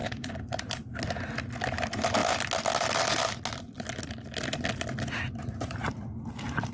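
Plastic candy wrapper crinkling as small coated candies are shaken out of it into a plastic bowl, with many small clicks of pieces dropping. The rustling grows loudest for about a second, around the middle.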